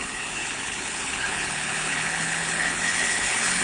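Singer 9900 high-speed industrial sewing machine running, its speed rising steadily as the pedal is pressed further: a smooth whir that climbs in pitch and grows louder.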